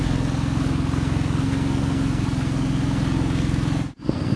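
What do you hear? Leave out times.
Long boat's motor running steadily under way, a constant drone with water noise.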